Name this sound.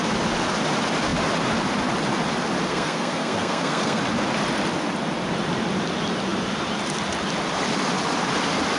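sea waves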